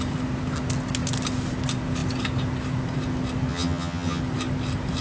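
Light metallic clicks and ticks as a bolt and nut are handled and threaded by hand on a small metal bracket: a cluster of sharper clicks in the first second and a half, then scattered fainter ticks. A steady low hum runs underneath.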